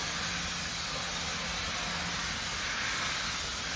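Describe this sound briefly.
Steady hiss and rumble of a steam locomotive standing just inside the tunnel.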